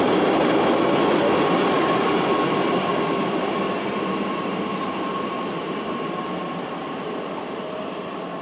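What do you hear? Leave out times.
Bombardier Talent 2 (DB class 442) electric multiple units at the platform.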